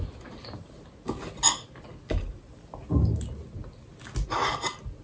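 A fork digging into the flaky, crumb-covered top of a homemade Napoleon cake, with a few quiet, scattered crunches and chewing.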